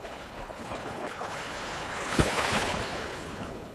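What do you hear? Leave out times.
Ocean surf on a beach.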